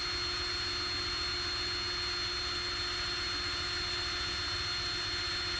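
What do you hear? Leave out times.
Cordless drill-driver running at a steady speed as it drives screws through a fitting into an Airstream trailer's aluminium skin.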